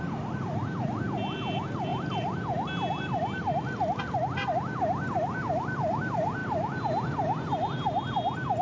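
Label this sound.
ambulance siren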